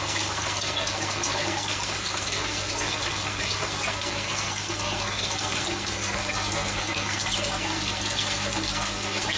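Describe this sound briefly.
Aquarium water trickling and bubbling steadily over a low, constant hum, typical of a tank's filter or air pump running.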